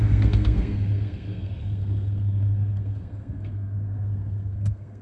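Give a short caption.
Poma high-speed quad chairlift running, heard from the chair: a steady low hum from the moving lift.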